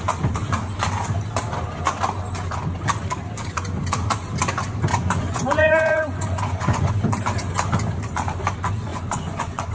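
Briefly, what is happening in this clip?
Horse's hooves clip-clopping steadily on stone paving, pulling a carriage whose wheels roll along beneath.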